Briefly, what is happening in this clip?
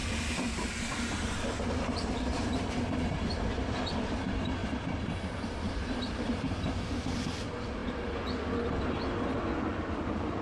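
A train passing close by, its wheels clattering over rail joints and points.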